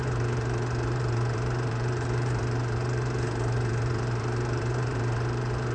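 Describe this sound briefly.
Steady drone of a running film projector, with a strong low hum and an even mechanical whir.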